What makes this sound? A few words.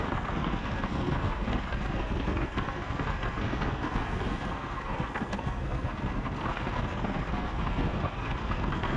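mobility scooter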